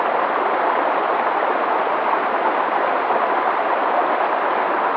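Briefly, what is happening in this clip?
Small rocky woodland stream running over stones and around fallen wood: a steady, unchanging rush of water.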